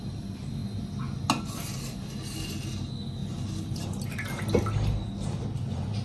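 Perforated stainless steel skimmer working through milk in a steel pot, lifting off the cream layer: faint liquid drips and splashes, with two light metallic clinks about 1.3 and 5 seconds in.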